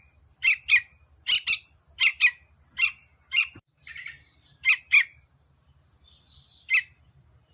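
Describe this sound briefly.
Juvenile yellow-vented bulbul calls.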